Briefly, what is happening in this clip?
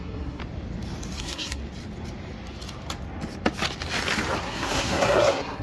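Packing paper rustling and crinkling as a foam wing-foil board is handled in its wrapping.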